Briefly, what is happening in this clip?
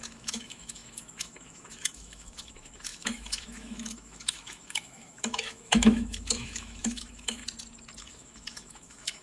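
Close-up eating sounds: chewing and biting into fried chicken and noodles, with many small clicks of a fork against a plate.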